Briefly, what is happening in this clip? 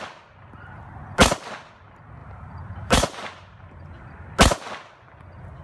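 A 9mm Glock pistol fitted with a Wilson Combat match-grade barrel, fired in its first test shots at a slow, even pace.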